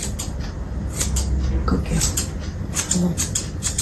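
Grooming scissors snipping a small dog's muzzle hair in quick, irregular soft snips.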